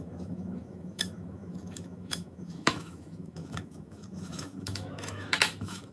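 PVC pipe parts being handled and fitted together by hand, making a scatter of light, irregular plastic clicks and taps, with the sharpest near the middle and near the end.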